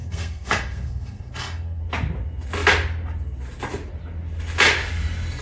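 Kitchen clatter from cooking: a string of short, sharp knocks, the loudest about four and a half seconds in and again near the end, over a low steady hum.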